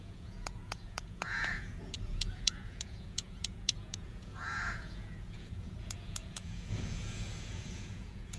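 Sharp clicks and taps from lollipops on white sticks being picked up and handled, with two short harsh calls about three seconds apart over a steady low rumble.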